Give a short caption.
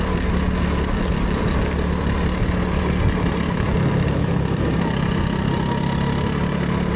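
Go-kart engine running hard under the driver, heard from the seat.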